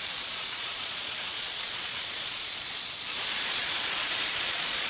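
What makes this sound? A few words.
aerosol spray can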